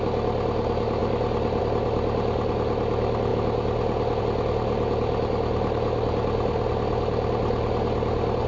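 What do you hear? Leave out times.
Beechcraft Sundowner's four-cylinder Lycoming piston engine and propeller running steadily at low power while the aircraft taxis, an even drone heard from the cockpit.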